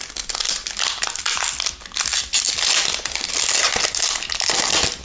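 Shiny foil wrapper of a Pokémon booster pack being torn open and crinkled by hand: a dense run of irregular crackles, louder about three seconds in and again near the end.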